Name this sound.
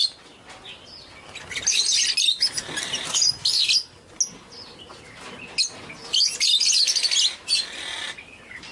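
lovebird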